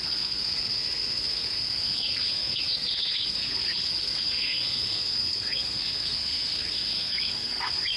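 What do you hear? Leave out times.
A steady, high-pitched insect drone with many short bird chirps and calls scattered over it, and a few brief louder calls.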